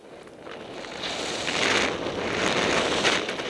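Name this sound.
wind noise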